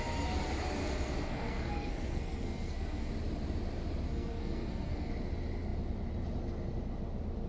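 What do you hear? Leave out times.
Steady running noise inside a commuter train: low rumble of wheels on rail with a faint steady motor hum.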